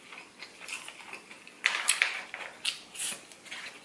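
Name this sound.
fork on foil tray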